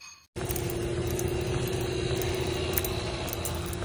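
A sudden cut about half a second in to steady outdoor street noise: a low rumble like road traffic, with a faint steady hum over it.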